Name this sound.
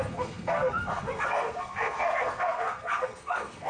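dog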